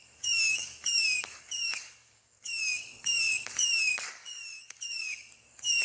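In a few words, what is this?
firework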